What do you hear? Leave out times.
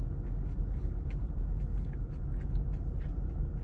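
Car interior noise while driving: a steady low rumble of engine and road.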